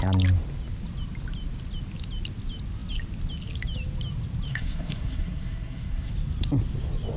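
Handling noise as a small red tilapia is unhooked by hand, over a steady low rumble of wind on the microphone, with faint high chirps repeating in the background. A short voice sound comes about half a second in and a sharp click near the end.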